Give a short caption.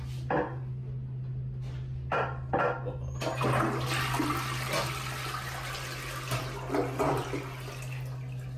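Tank toilet flushing: a few clicks and knocks.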